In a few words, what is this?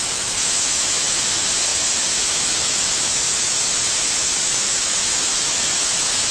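rocket belt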